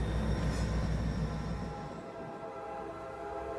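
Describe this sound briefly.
EMD GP-series diesel locomotive passing close, a loud low throbbing engine rumble.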